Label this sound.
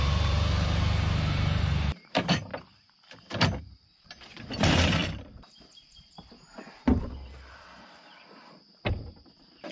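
ice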